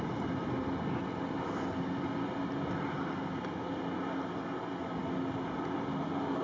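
Off-road vehicle engine running steadily, a continuous low hum that swells slightly about five and a half seconds in.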